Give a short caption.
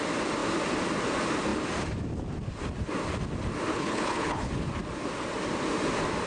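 Super typhoon winds blowing hard and continuously, with loud surf crashing beneath them. The roar eases for a moment several times between gusts.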